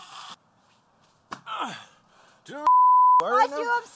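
A sharp nasal snort at the start as a line of powder is snorted off a CD case, then a half-second censor bleep, one steady tone, about three seconds in, followed by voices.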